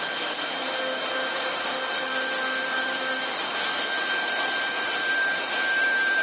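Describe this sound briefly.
Double-head CNC router running, its two 3.5 kW air-cooled spindles whining steadily at a high pitch as their bits carve a pattern into a board, with a lower hum coming and going.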